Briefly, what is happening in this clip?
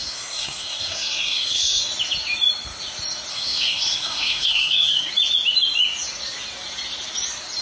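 Birds chirping and calling.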